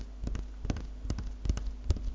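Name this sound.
ding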